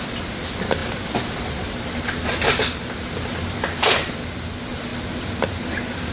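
Steady hiss with a handful of short, scattered clicks and light taps, the loudest about four seconds in. The clicks are handling noise from a hand-held phone.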